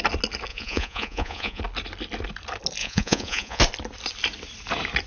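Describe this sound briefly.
Close-miked eating of jajangmyeon noodles in black bean sauce: wet chewing and smacking, broken by four loud noodle slurps.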